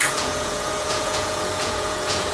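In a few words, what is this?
machine hum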